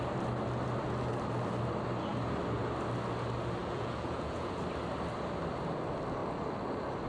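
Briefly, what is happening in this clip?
Steady hum of distant road traffic.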